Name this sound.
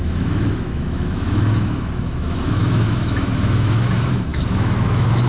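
jeep engine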